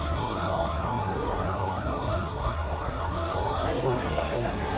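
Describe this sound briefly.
A fast yelping siren.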